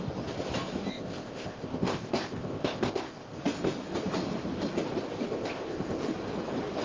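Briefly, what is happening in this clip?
Metre-gauge passenger train running along the track, heard from aboard a coach: a steady rumble of wheels on rail with frequent clickety-clack clicks over the rail joints.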